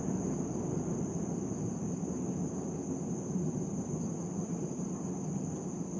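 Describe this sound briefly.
Distant jet rumble of a four-engined Airbus A380 rolling out on the runway after landing, fading slowly. A steady high-pitched insect drone runs underneath.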